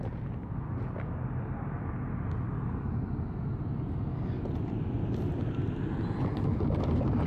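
Steady rumble of road-vehicle noise that slowly grows louder, with a brief voice-like sound near the end.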